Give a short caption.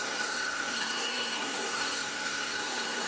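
Band saw ripping a cedar log lengthwise: a steady sawing sound throughout. The blade runs freely without binding, because the stress in the wood lets the cut open up.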